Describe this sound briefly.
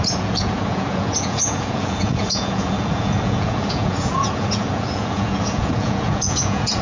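Caged budgerigars giving short, high, scattered chirps and squeaks over a steady low hum.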